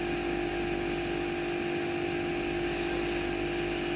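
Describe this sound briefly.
Steady faint hum with a thin hiss behind it: quiet room tone.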